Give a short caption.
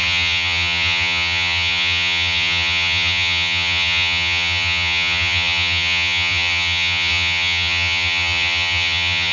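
Steady rushing wind noise from airflow buffeting a camera mounted outside on the wing of a Diamond DA-40 light aircraft in flight: a deep rumble under a constant hiss.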